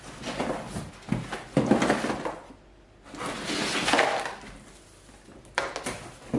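Cardboard shipping box being lifted and turned upside down, with plastic-bagged items and packing paper sliding out and rustling onto a table in two stretches of scraping and crinkling. Two sharp knocks near the end as the box is handled.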